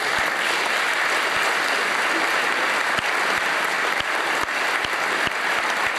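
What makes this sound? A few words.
applause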